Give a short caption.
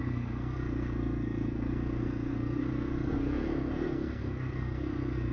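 Yamaha TW200's single-cylinder four-stroke engine running under way at a steady, even engine speed as the bike rides along a dirt trail.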